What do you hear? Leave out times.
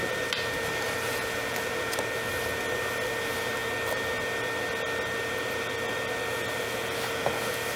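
Hot air rework station blowing steadily, its fan giving an even rushing noise with a constant hum, as used to solder an eMMC chip onto a circuit board; a few faint ticks from tools.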